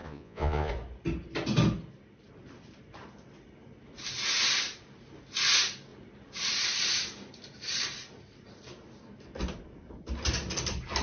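Kitchen handling noises: a few dull knocks and clunks, then four short scraping or sliding sounds like drawers or cupboards being worked, then more knocks and clatter near the end.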